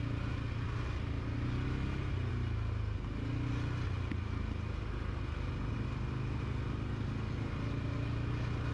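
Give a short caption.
ATV engine running continuously, its pitch rising and falling as the throttle changes.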